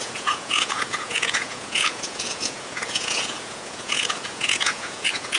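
Small craft scissors snipping into folded cardstock, cutting the little triangular glue tabs: a series of faint, short snips at irregular intervals.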